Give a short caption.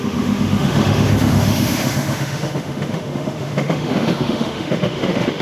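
Diesel-hauled passenger train passing close by on the adjacent track.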